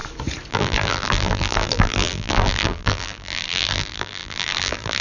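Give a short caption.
Irregular clicks and knocks over a faint rustling.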